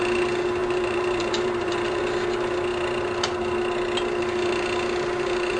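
Central Machinery lathe running with a steady hum while a drill bit held in the tailstock chuck bores the spinning stock. A few faint clicks sound over it.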